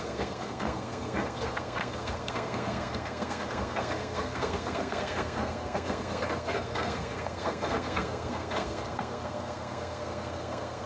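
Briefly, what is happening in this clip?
Whirlpool Duet WFW97HEDC front-loading washer's direct-drive drum tumbling a wet load of towels in the main wash, with water sloshing and spraying into the drum over a steady low motor hum.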